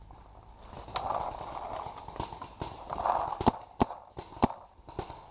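Paintball markers firing: about a dozen irregular sharp pops, coming thicker in the second half.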